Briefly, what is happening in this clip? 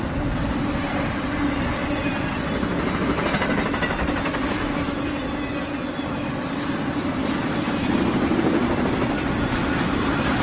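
BNSF intermodal freight train of spine cars carrying semi trailers rolling past: loud, steady rumble of steel wheels on the rails with a constant low hum running through it.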